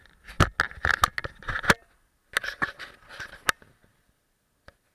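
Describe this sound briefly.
A gloved hand handling and repositioning an action camera on its mount, close to the microphone.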